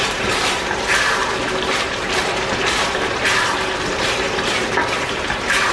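A pan of sauce with leeks sizzling and bubbling as it cooks: a steady hiss with irregular crackles.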